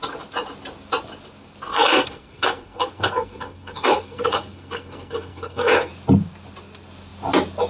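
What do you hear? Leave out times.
Silicone spatula clicking and scraping against a glass mixing bowl as thick macaron batter is folded, in irregular light knocks.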